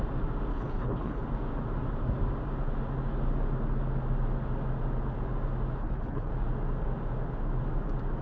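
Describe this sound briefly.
Steady road noise inside a car at motorway speed: tyre rumble and engine drone.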